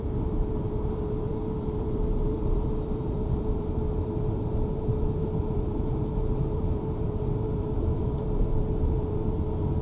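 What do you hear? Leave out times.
Cabin sound of a Class 444 Siemens Desiro electric train pulling slowly away: a steady electrical hum at one pitch over the low rumble of the running gear.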